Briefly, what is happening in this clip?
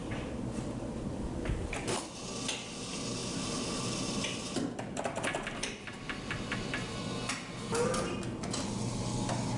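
Claw machine in play: a steady machine hum with frequent metallic clicks and clanks from the claw and its controls.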